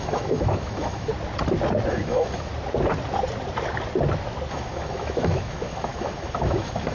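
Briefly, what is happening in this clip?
Water lapping against the hull of a bass boat, with scattered small knocks and taps on the deck while an angler casts and reels in.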